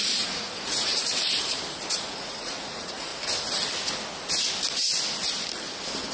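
Cloth of gi and hakama swishing and bare feet sliding on the mats as aikido partners move through a throw and a roll. It comes as a run of short hissing rustles, the strongest at the start and about five seconds in.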